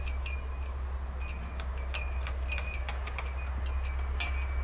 marnach, memorial bell and flags
A small memorial square with an old bell and a group of flags that flatter in the wind while their ropes play the metal pole. Nearby the main road with dense morning traffic and more distant a group of sheeps at a farm yard.
Marnach, Denkmalglocke und Flaggen
Ein kleines Denkmal mit einer alten Glocke und einigen Flaggen, die im Wind flattern, während ihre Seile an ddie Metallpfähle schlagen. Nebenan die Hauptstraße mit dichtem Morgenverkehr und weiter weg eine Gruppe von Schafen auf einem Bauernhof.
Marnach, cloches et drapeau du mémorial
Un petit square commémoratif avec une vielle cloche et un groupe de drapeaux qui flottent au vent tandis que leurs câbles cognent contre le mât en métal. A proximité, la route principale avec un trafic matinal intense et plus loin encore, un groupe de moutons dans la cour d’une ferme.
13 September 2011, 17:56